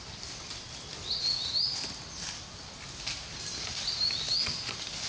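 Twigs and leaves rustling and snapping as a monkey pulls at thin leafy branches. A bird calls twice, each time a quick pair of short, high chirps.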